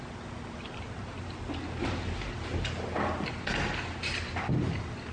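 A person eating: quiet chewing, with a handful of short clicks in the second half.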